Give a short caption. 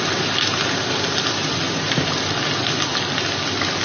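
Ghevar batter deep-frying in a small pot of hot oil.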